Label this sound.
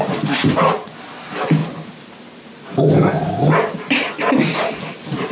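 dog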